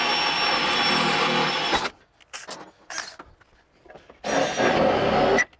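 Small electric motor running steadily with a whine, cutting off with a sharp click about one and a half seconds in. A few light knocks follow, then a second, shorter burst of loud noise about four and a half seconds in.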